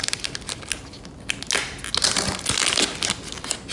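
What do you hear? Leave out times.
Foil wrapper of a trading-card pack crinkling and tearing as it is ripped open.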